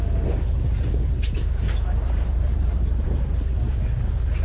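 Wind rumbling steadily on the microphone aboard a small fishing boat in choppy water, with a few faint clicks or knocks.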